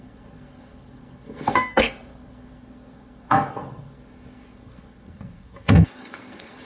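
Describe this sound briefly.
Kitchen dishes clinking as a mug is taken from the cabinet.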